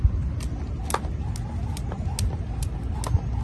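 Jump rope slapping a concrete driveway at a steady skipping pace, about two sharp clicks a second.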